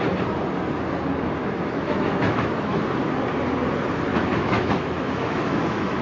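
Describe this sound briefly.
Track-laying work train and its sleeper-handling gantry crane in motion.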